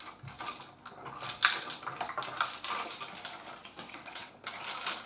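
Hands handling wires, blue insulated crimp connectors and ribbon cable among rows of stop switches, giving quick irregular small clicks and rustling, with a sharper click about one and a half seconds in.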